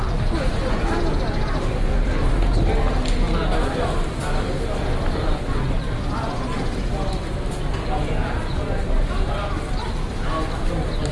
Dalongdong Baoan Temple, Taipei City - Walking in the temple
Walking in the temple, Traffic sound, sound of birds
Taipei City, Taiwan, 9 April, ~17:00